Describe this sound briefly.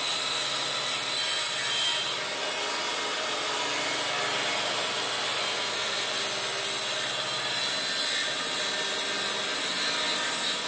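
DeWalt corded circular saw starting abruptly and running steadily while ripping a long cut through a plywood sheet along a straight-edge guide.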